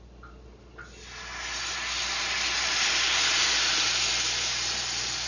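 Whisk tapping lightly against the batter bowl a few times, then crepe batter sizzling as it is poured into a hot, spray-oiled pan. The hiss starts about a second in, builds quickly and eases off slowly.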